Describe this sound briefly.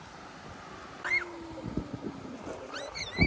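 Outdoor seaside ambience: a steady low rumble with faint distant voices of children playing in the water.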